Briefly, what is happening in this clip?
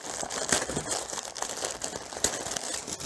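Cardboard subscription box being opened by hand: flaps and the packaging inside rustling and crinkling in a steady run of small scrapes and clicks.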